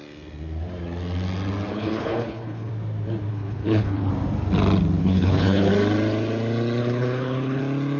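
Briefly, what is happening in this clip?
Competition cars climbing a hill road past the listener one after another, engines revving hard.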